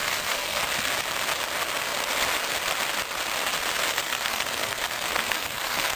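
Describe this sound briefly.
Steady rain falling on a wet road.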